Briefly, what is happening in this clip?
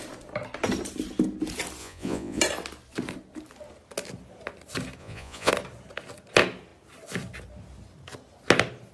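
Puffy, air-filled slime being poked and pressed, giving irregular crackling pops and clicks as its air pockets burst.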